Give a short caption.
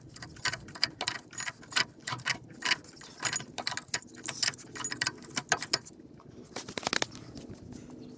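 Rapid, irregular metal clicks and clinks of a pipe wrench working a threaded steel pipe fitting on a water separator dump valve.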